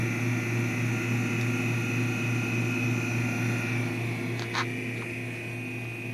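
Air particulate sampler's pump running with a steady low hum and a faint high whine as it draws air through its paper filter. A single click about four and a half seconds in.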